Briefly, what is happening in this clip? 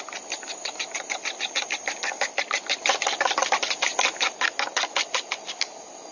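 Metal spoon beating an egg with grated cheese in a small stainless steel cup.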